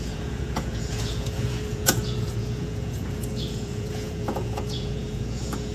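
Plastic wiring-harness connectors being handled and pushed into a forklift's controller circuit board: a few light clicks and one sharp snap about one and a half seconds in, over a steady hum.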